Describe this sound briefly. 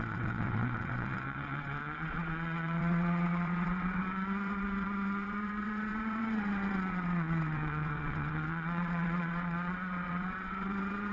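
125 cc two-stroke racing kart engine heard from on board the kart.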